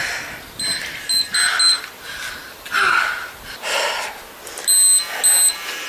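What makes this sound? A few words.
interval timer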